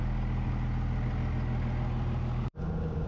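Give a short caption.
Engine running steadily in three spliced clips, each cut off sharply. In the last clip the 1999 Dodge Ram 3500's Cummins turbodiesel is heard from inside the cab while driving, with a faint high whine rising in pitch.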